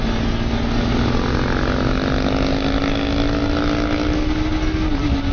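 Honda CB300F's single-cylinder engine running at cruising speed, its note rising slowly and dipping slightly about five seconds in, with wind rushing over the microphone.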